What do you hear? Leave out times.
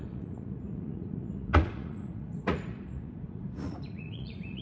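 Several sharp, separate knocks or taps.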